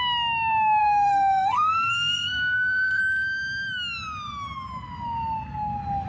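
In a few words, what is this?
siren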